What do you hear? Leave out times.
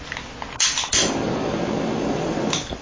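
A few light knocks.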